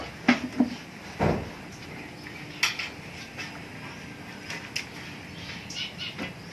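Scattered light taps and clicks with one duller thump about one and a half seconds in: a German Shepherd puppy's claws and paws on a glass tabletop and plastic chairs as it clambers about and climbs down.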